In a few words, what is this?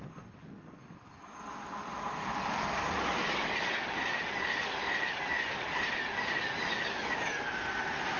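train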